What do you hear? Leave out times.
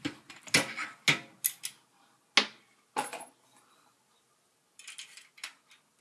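Small brass 7.62x25mm Tokarev pistol cases clicking and clinking against the steel shell holder and parts of a Lee reloading press as they are set in and pulled out, one after another, during case-mouth flaring. The taps are irregular and sharp, a few ringing briefly.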